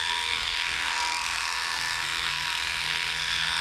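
Cordless dog-grooming clipper fitted with a #7 blade, running at a steady hum as it cuts through a Shih Tzu's coat.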